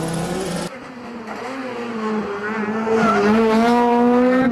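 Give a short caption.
Rally cars racing past one after another on a closed stage, their engines revving hard and rising and falling in pitch through quick gear changes.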